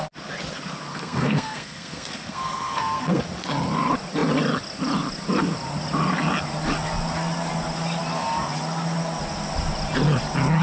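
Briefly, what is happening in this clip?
Farm animals calling.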